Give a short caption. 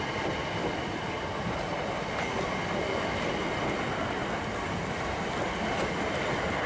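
Electric multiple-unit train running past close by.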